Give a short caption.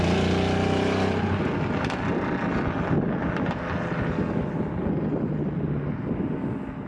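BMW E46 330ci's 3.0-litre M54 inline-six, on aftermarket headers and catless mid pipes with no tune, accelerating hard past and pulling away.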